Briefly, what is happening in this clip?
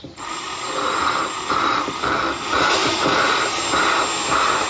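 Cordless drill spinning the exhaust valve of a Yamaha XT225 cylinder head against its seat through a wooden dowel, lapping it with coarse valve-lapping compound: a gritty grinding whirr that pulses in short surges.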